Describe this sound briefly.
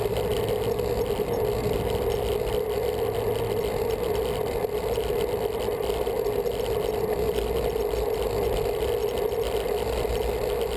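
Steady rush of wind and road noise picked up by a camera mounted on a moving road bike, with a constant droning hum.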